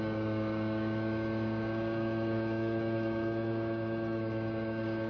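Propeller motor of a small 1.2 m flying-wing UAV, heard through its onboard camera in flight: a steady, even drone with one higher tone drifting slightly up and back down.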